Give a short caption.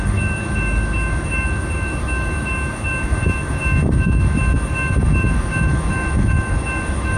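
Low rumble of a train somewhere out of view.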